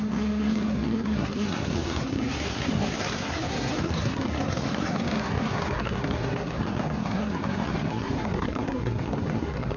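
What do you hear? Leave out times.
Yamaha YXZ1000 side-by-side's three-cylinder engine at high revs under hard acceleration.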